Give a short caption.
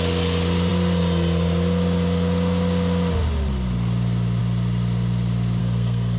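Ventrac compact tractor engine running the KC220 stump grinder, holding a steady high speed.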